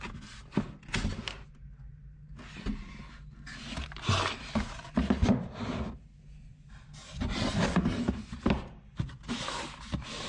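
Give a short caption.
Cardboard box being handled, turned over and set down on a desk: irregular scrapes, rubs and thunks.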